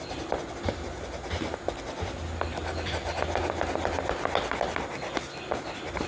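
Oil pastel being scribbled on paper: a few single scratchy strokes, then a quick run of short strokes, roughly eight a second, about halfway through.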